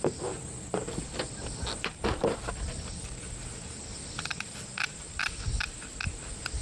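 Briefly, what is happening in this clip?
Metal aviation snips cutting 1/8-inch stainless steel screen.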